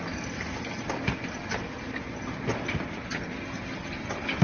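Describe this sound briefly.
Burger patty forming machine running.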